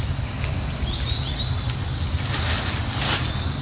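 Outdoor ambience of insects keeping up a steady high-pitched drone over a low rumble, with a few faint short high chirps about a second in.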